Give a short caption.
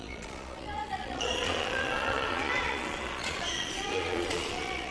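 Echoing sports-hall background of many overlapping voices, with a few sharp knocks and smacks from play on the courts.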